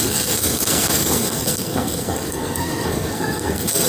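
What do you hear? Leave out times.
Bubble-wrap and plastic parcel packaging crinkling and tearing as it is cut open with scissors, in bouts of rustling with two short lulls.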